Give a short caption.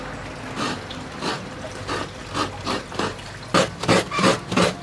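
A coconut half being scraped by hand over a coconut grater.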